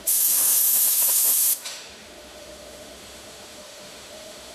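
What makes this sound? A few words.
CNC router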